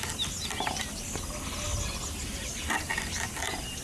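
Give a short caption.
A knife chopping moringa drumstick pods on a wooden cutting board.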